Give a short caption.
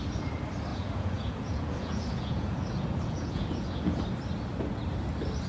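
City street ambience: a steady rumble of traffic.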